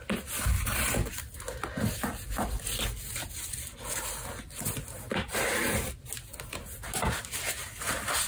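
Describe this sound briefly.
Bone folder rubbing and scraping over the paper of a glued folio spine, with the paper rustling as it is handled, in short, faint strokes and a few light clicks.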